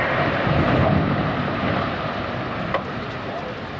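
Low rumble of a tidewater glacier calving, ice breaking from the face and falling into the sea, heard over wind on the microphone. The rumble is heaviest in the first couple of seconds and then eases, with one sharp click about three seconds in.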